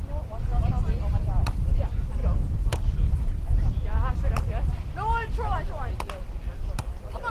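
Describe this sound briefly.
A volleyball being struck by players' hands and forearms during a beach volleyball rally.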